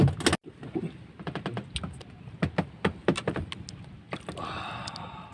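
A quick, irregular run of sharp clicks and knocks from handling in a small wooden outrigger boat while a fishing line is hauled in by hand, then a short soft rushing noise near the end.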